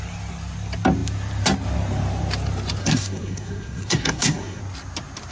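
A vehicle engine idling with a steady low hum. Five sharp clunks sound over it, the last two close together.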